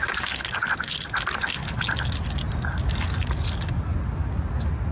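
Light metallic jangling and clicking for the first three or four seconds, then stopping, over a steady low rumble of wind on the microphone.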